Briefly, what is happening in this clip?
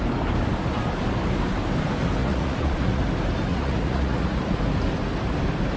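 Steady rushing of water cascading over rocks in a rocky river gorge, an even noise with no breaks.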